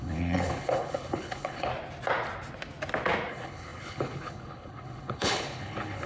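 Small clips on a lampshade's wire ring being snapped onto the rim of a fabric drum shade: a run of separate sharp clicks and snaps with handling of the stiff shade between them, the loudest snap about five seconds in.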